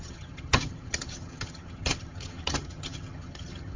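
Trading cards being sorted by hand, with about six light clicks and taps as cards are picked out and set down, over a low steady hum.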